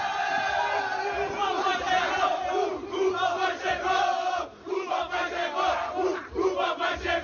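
A group of young men shouting and cheering together, jumping in celebration of a scored penalty, with a brief lull about four and a half seconds in.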